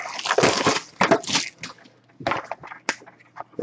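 A plastic-wrapped cardboard box of hockey cards being handled: irregular crinkling and crackling with a few sharp clicks.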